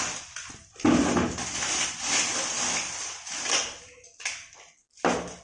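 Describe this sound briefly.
Plastic bags crinkling and rustling as the parts of a ring light kit are handled and unpacked from their cardboard box.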